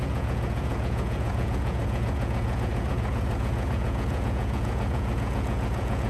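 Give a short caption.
Samsung front-loading washing machine on a fast spin with a heavy load of wet clothes: a steady low drum hum with a continuous rapid rattling and knocking of the shaking cabinet.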